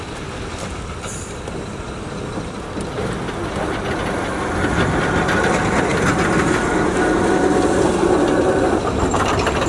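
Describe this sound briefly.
Excavator and dump truck diesel engines running steadily.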